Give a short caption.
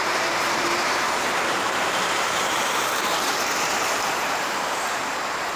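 A heavy crane truck drives past with its engine running.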